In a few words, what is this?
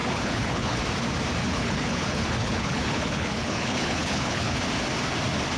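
noise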